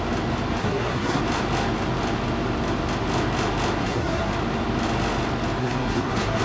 Poznan, Grand Theater - vending machine
growling of a snacks vending machine (sony d50)